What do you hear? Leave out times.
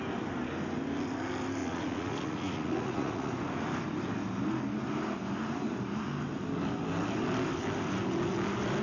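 A pack of BriSCA F1 stock cars racing on a shale oval, their V8 engines running loud together, the pitch rising and falling as the drivers accelerate and lift through the bends.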